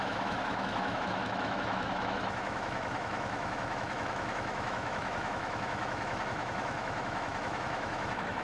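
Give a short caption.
Heavy truck-mounted crane's diesel engine running steadily under load.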